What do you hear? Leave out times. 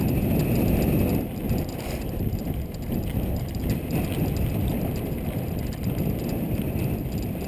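Mountain bike rolling over a rough dirt trail, with a low rumble and rattle of tyres and frame that swells and fades with the terrain.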